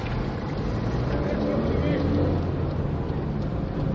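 Steady engine and road noise of a car driving, heard from inside the cabin.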